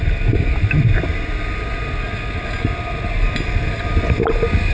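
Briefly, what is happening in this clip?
Underwater sound picked up by a diving camera while a freediver swims: muffled water movement with scattered clicks and knocks of gear.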